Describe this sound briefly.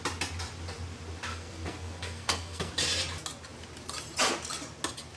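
Stainless steel bowls and utensils clinking and clattering.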